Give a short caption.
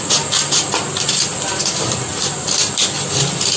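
Scissors cutting through folded paper.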